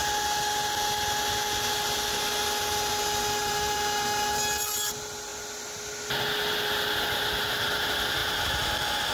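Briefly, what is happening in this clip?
CNC router spindle spinning a 5/8-inch two-flute carbide bit at around 21,000 RPM, flattening a maple tree cookie: a steady high whine over the noise of the cut.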